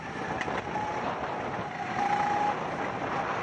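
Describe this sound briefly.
Rental go-kart engine running under throttle, heard from the driver's helmet as the kart accelerates: the pitch rises in several revving glides on the straights, with two brief lifts off the throttle where the sound drops for a moment.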